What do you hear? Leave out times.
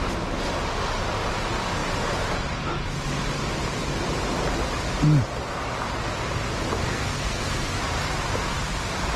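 Steady hiss of a pressure-washer wand spraying water onto a truck, with a few short sharp sounds over it.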